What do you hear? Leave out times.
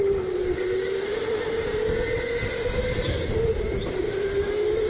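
Electric indoor go-kart running at speed, heard from on board: a motor whine that rises and falls in pitch as the kart speeds up and slows through the corners, over steady rumble and road noise.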